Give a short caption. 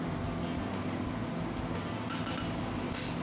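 Hammer blows on a handled punch driving nail holes into the fullered groove of a red-hot steel horseshoe on the anvil. Sharp, ringing metallic strikes: one early.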